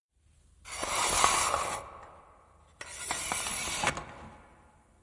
Sound effects > Human sounds and actions
Curtain/Slide
Slide, Pull, Drag, Curtian